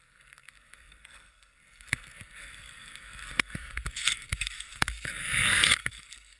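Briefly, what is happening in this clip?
Snowboard sliding through powder.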